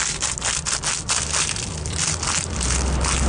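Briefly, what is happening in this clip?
Clear plastic bag crinkling and crackling as a mesh stress ball filled with small balls is squeezed inside it, a rapid, uneven run of crackles.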